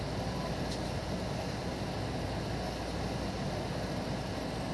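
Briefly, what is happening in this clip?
Steady rumble and low hum inside a Shinkansen passenger car as the train runs slowly out along the station platform.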